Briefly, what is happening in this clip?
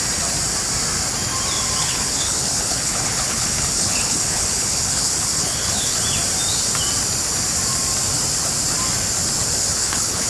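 A steady, high-pitched chorus of insects runs throughout.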